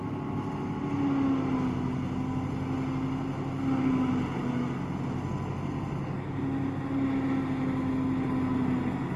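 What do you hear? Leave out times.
Massey Ferguson 260 tractor's three-cylinder diesel running steadily under load, powering a maize silage chopper. A whining tone over the drone comes and goes.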